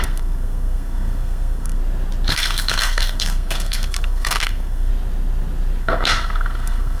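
Paint tubes and brushes being handled and set down on a glass tabletop: short crinkling clicks and taps in small clusters, the densest a little over two seconds in.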